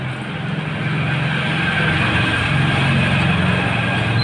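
Low rumble of a passing vehicle that grows louder, with a thin, steady high squeal starting near the end.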